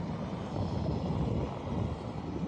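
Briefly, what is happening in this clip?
An Airbus airliner's jet engines rush with a faint high whine as it rolls along the runway after landing.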